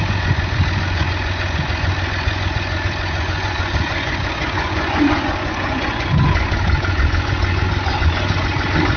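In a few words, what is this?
tractor engine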